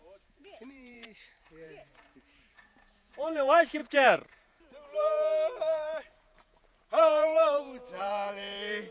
5HMP+7P Leh - Leh - Ladak - Inde
Leh - Ladak - Inde
Les semences ; fin de journée, un agriculteur, son fils et un attelage... est-ce un chant des semences ?
Fostex FR2 + AudioTechnica AT825
Leh District, Ladakh, India